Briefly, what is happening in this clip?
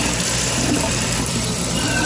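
Kitchen tap running onto vegetables and fruit in a stainless steel sink, water splashing steadily as the produce is rinsed.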